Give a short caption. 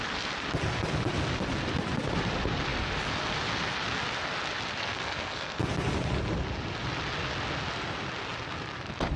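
Aerial fireworks bursting in a dense, continuous crackle, with frequent sharp bangs throughout.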